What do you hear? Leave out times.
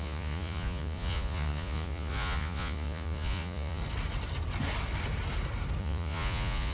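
Disposable plastic gloves crinkling and rustling as hands handle fried tofu pouches, dried seaweed sheets and soft rice filling, in scattered small rustles.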